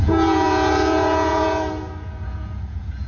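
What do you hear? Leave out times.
Norfolk Southern freight train approaching, its lead GE C44-9W diesel locomotive sounding its horn in the grade-crossing pattern.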